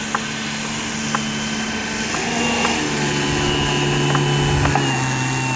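Electric R/C biplane's motor and propeller whining on a low pass, growing louder as it comes in and dropping in pitch as it passes close by, a little after the middle.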